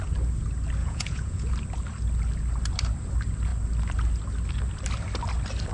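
Hooked blue catfish splashing and sloshing in shallow water at the river's edge, over a steady low rumble. A few sharp clicks, the loudest about two and a half seconds in.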